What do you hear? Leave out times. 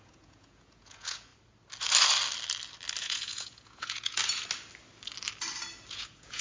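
Small plastic toy cases being handled and clicked open, with foam beads rattling and pouring out of them into a glass bowl, in several bursts separated by short pauses.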